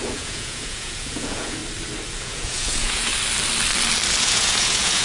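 Pork chops sizzling on a hot flat-top griddle. About three seconds in, the sizzle grows louder and brighter as compound butter is spooned onto a chop, with a sharp tap near the start of the rise.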